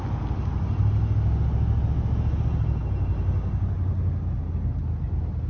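Nissan Titan pickup's engine idling with a steady low rumble.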